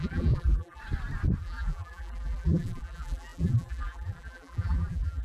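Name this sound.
goose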